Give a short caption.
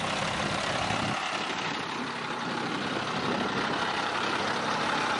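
Diesel engine of a 1996 International flatbed truck idling steadily.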